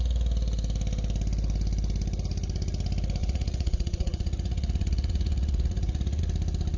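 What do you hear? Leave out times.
Mazda Savanna RX-7 (SA22C) with a 13B rotary engine.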